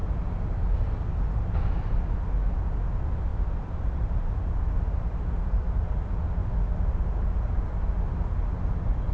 Piatkowo district, Marysienki alotments - morning chirp
a bird chirping in the morning before sunrise. dense noise of the waking city. mother with kids passing by. (roland r-07)